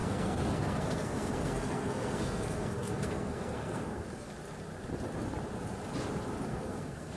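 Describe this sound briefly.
Canal boat's engine running steadily.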